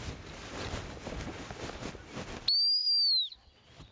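A dog-training whistle blown in one long, high blast of just under a second, about two-thirds of the way in, its pitch bending slightly up then down. Before it there is a steady rushing noise.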